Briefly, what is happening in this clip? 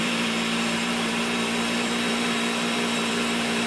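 Ninja Professional countertop blender running at a steady speed, blending oil, garlic and cilantro into a liquid sauce.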